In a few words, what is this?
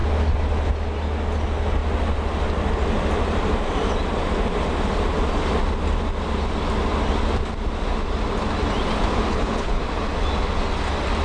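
train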